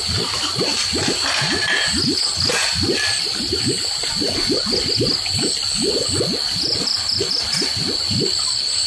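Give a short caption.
Frogs calling in a loose chorus.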